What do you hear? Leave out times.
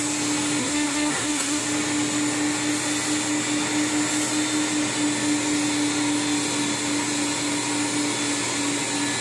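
Carpet-cleaning extraction wand and its machine's vacuum running steadily: a loud constant hum over a rushing hiss of suction, pulsing slightly as the wand is worked over the carpet.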